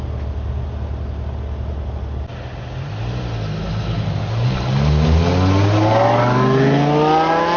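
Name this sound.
car engine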